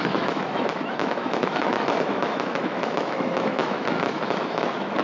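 Aerial fireworks display going off in a rapid, unbroken run of sharp pops and bangs, several a second.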